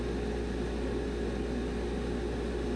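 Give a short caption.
Spray booth exhaust fan running with a steady drone and a fixed hum. Above it, an airbrush spraying chameleon paint hisses in runs of short pulses.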